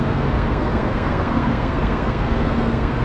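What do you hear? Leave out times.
Steady rumble and hiss of a covered station platform beside a standing JR Kyushu 885 series electric train, with a few faint steady hums.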